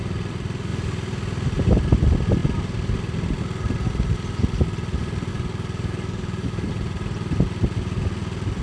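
Motorcycle running along a road, its engine and road noise heard from the moving bike, with a louder stretch of low rumble about one and a half seconds in.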